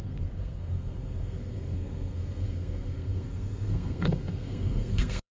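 Steady low rumble of a moving vehicle, with a few faint clicks, cutting off suddenly near the end.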